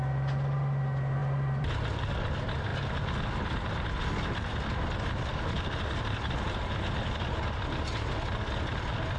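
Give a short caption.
Tractor engine idling at a steady pitch.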